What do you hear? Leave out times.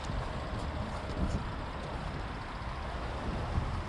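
City street traffic: cars passing with a steady low rumble that swells and eases.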